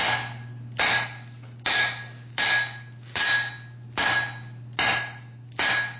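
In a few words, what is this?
hammer on anvil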